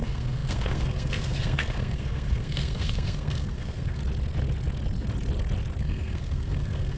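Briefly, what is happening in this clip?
Steady low rumble of a moving bicycle ride over interlocking concrete paving blocks: wind on the microphone mixed with tyre noise from the block joints. There are a few light rattles and clicks along the way.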